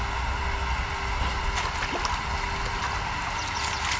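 Cast net being hauled in by hand out of a river, with a few faint water splashes and drips over a steady low outdoor rumble.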